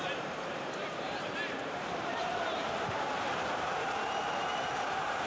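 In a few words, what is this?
football match ambience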